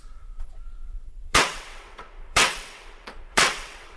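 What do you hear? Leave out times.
.40-calibre Glock pistol firing.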